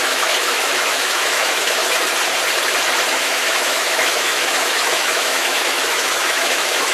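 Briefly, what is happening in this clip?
Stream of water running steadily in a cave: an even, unbroken rush of flowing water, bright and hissy with little low rumble.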